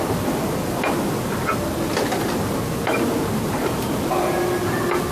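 Knife blade cutting a frozen cheese slice into small strips, clicking sharply on the hard countertop about five times at uneven intervals.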